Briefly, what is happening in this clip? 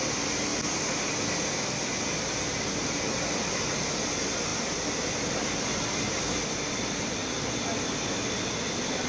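Steady machinery noise of a sand-washing and belt filter press dewatering plant running, an even, unbroken din with faint steady tones in it.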